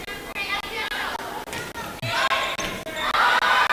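A volleyball bouncing on a gym's hardwood floor, a dull thud about two seconds in, among faint scattered voices from players and crowd in a large, echoing gym.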